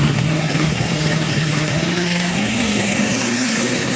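Lifted mud truck's engine pulling hard through a deep mud hole, its revs climbing steadily higher as it pushes through.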